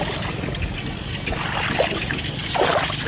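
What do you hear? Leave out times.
Water splashing and sloshing at irregular intervals, as something moves through shallow lake water, over a steady low hum.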